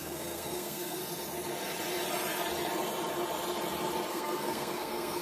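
Donmet 132A micro gas welding torch flame hissing steadily, a little louder from about two seconds in.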